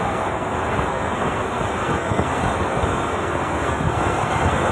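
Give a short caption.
Wind rushing over the microphone of a moving motor scooter, with riding noise underneath.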